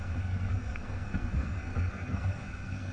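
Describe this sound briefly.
Wind buffeting the camera microphone and water rushing along the hull of a keelboat sailing heeled, a steady noise throughout.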